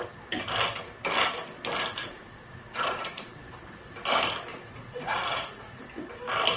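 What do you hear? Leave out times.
A wrench turning a spark plug thread-repair tool in a push mower engine's stripped spark plug hole.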